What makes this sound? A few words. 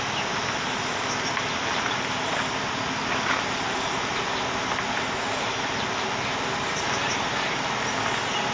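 outdoor ambience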